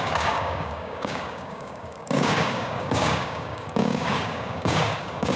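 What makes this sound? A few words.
fireworks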